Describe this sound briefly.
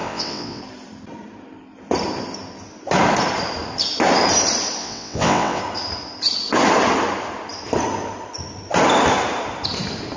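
Badminton rally in singles play.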